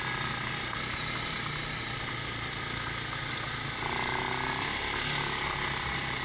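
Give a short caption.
ATV engine running under throttle while riding a dirt trail. It swells and eases several times, with a few sharp knocks from the bumps.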